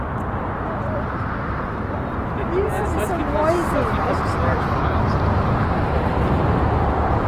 Downtown Commercial, Calgary, AB, Canada - street noise